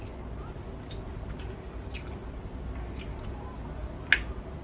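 Boiled peanuts in the shell being split open by hand and chewed: faint, scattered clicks and soft squishes, with one sharper crack about four seconds in.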